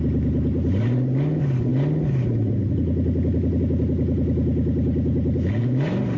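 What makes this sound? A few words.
truck exhaust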